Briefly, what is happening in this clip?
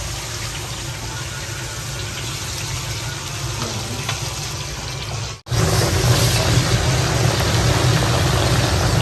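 Fish pieces deep-frying in hot oil in a kazan, a steady hissing sizzle of bubbling oil. It gets louder.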